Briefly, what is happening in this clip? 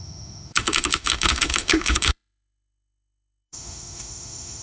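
Three quick bursts of rapid computer-keyboard typing clicks, the loudest sounds here, alternating with faint garden ambience in which insects keep up a steady high-pitched drone.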